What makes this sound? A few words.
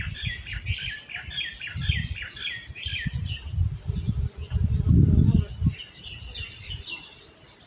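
birds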